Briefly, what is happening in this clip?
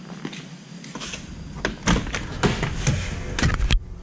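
Footsteps on a concrete floor mixed with knocks from a handheld camera being carried.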